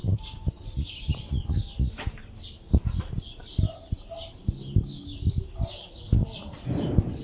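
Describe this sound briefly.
Many small birds chirping and twittering without pause, with scattered clicks and knocks.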